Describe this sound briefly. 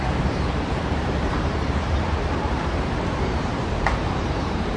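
Steady low rumble and hiss of railway-station platform ambience.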